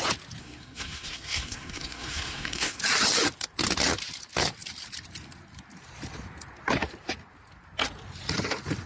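Cardboard shipping box and its plastic packing strap being handled: irregular scrapes, rubs and knocks, loudest about three seconds in.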